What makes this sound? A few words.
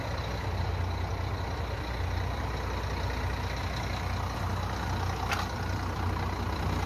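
bus engine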